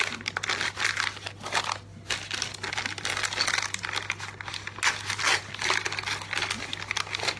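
Crinkling and tearing of a small plastic blind-bag packet as it is torn open and handled, an irregular run of crackles with a sharp snap about five seconds in.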